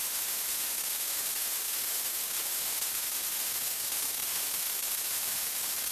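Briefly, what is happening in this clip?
Steady, loud hiss of white noise, like static.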